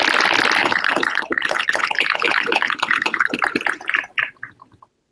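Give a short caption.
Wheelbarrows played as percussion: a dense rattling and scraping of strikes on the barrows.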